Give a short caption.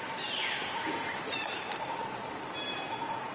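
Outdoor ambience.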